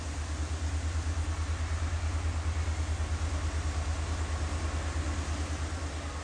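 Diesel locomotive of a departing passenger train: a deep, rapid engine throb of about ten pulses a second, easing slightly as the train pulls away.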